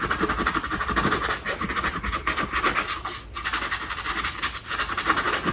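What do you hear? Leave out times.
Paintbrush scrubbing acrylic paint onto a canvas with a dryish brush.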